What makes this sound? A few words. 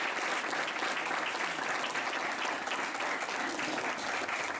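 applause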